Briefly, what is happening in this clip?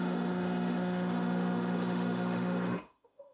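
Farberware espresso maker's pump running with a steady hum as it primes, pushing water out through the steam wand into a steel pitcher.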